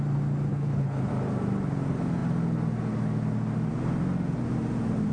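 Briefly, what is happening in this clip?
Motorboat engine running under way, with the rush of water and wind over it.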